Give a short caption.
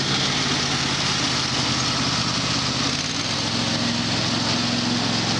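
Riding lawnmower's small engine running steadily under load.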